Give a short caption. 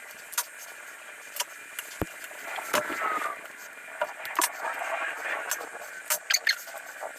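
Hand wire stripper/crimper clicking and snipping on small-gauge wire, a string of sharp separate clicks as the old connector is cut off and insulated crimp terminals are pressed on, with light rattling of small parts on the bench.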